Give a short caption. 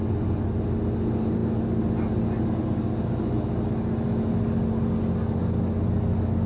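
River cruise boat's engine running with a steady low hum.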